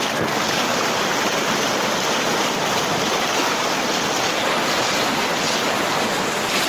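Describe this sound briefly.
Swollen, fast-flowing river rushing and churning over rocks.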